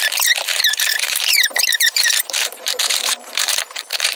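Die-cast metal toy cars being set down and knocked together, a quick, uneven run of light clicks and clacks.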